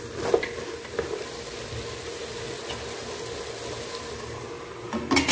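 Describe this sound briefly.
Chickpeas and potato pieces being mixed by hand in an aluminium pressure cooker, with scattered soft knocks against the pot.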